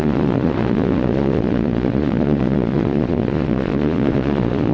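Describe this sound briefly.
A car driving at a steady speed: an even rumble of tyre and wind noise, with no changes in speed or separate events.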